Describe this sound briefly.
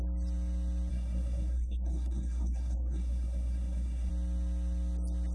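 Steady low electrical mains hum, with fainter higher hum tones stacked above it and no other sound.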